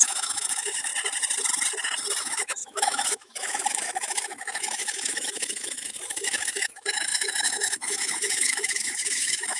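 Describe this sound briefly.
Hand scraping and abrasive rubbing on a knife's wooden handle and bolster, in two long spells of steady rasping with a short break between.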